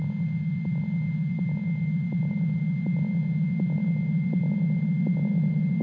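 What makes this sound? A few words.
drone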